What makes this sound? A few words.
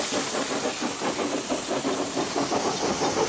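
steam train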